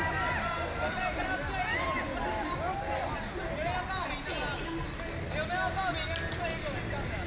Taipei City Hospital - skateboarding
Plaza outside the hospital, Young people are skateboarding, Binaural recordings, Sony PCM D50 + Soundman OKM II
19 October 2013, 16:51